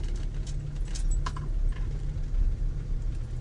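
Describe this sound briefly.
Motorhome driving slowly on a rough dirt track, heard from inside the cab: a steady low engine and road rumble.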